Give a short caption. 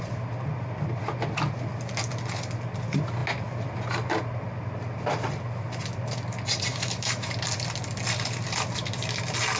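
Hands opening a Topps Tier One trading-card hobby box: scattered clicks and taps of cardboard and cards being handled.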